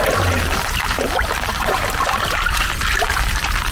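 Water trickling and splashing, with many small scattered clicks.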